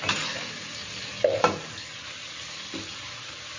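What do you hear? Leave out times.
Ground chili sambal frying in a wok with a steady sizzle, while a spatula stirs it, scraping and knocking against the pan again and again at irregular moments.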